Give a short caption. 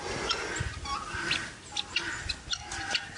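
Birds calling.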